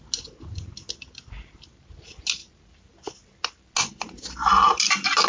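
Small Playmobil plastic pieces clicking and tapping as they are handled and fitted into a toy machine: a scatter of short, sharp clicks, with a brief rustle near the end.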